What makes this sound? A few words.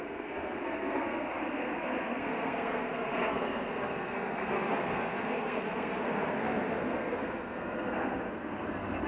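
jet aircraft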